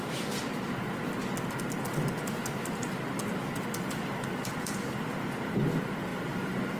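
Scattered light clicks and rustles of Bible pages being turned as people look up a verse, over a steady room hum, with one soft bump about six seconds in.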